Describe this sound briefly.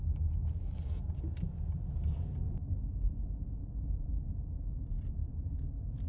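Road noise inside a moving car: a steady low rumble of engine and tyres, with a few scattered clicks.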